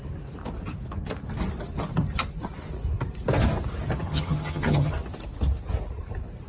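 Footsteps and knocks of a person climbing fold-out entry steps and passing through an RV's entry door, with scattered clicks and a sharp clunk about three and a half seconds in, the loudest.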